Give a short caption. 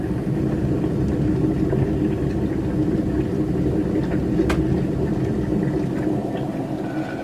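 Water boiling hard in a stainless steel electric kettle.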